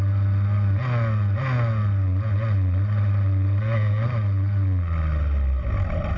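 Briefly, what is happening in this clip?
Yamaha YZ85's two-stroke engine running on a dirt trail, its pitch rising and falling with throttle and gear changes.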